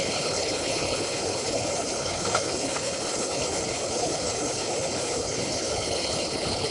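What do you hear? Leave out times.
Restored Coleman 238B pressure lantern burning with a steady hiss from its lit mantle burner.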